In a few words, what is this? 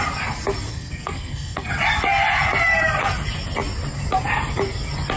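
rooster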